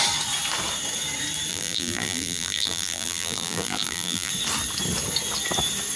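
Chopped seasoning frying in hot oil in a pot over a fire: a steady sizzle with scattered short clicks and crackles.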